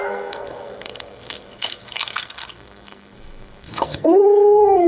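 A stainless steel dog bowl ringing after a knock, fading away over about two seconds, with a few light clicks, then a Siberian husky howling, one long call about a second and a half long that drops in pitch at the end.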